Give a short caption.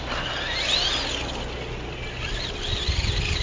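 Traxxas Skully RC monster truck's electric motor whining up and down in pitch as the throttle is worked.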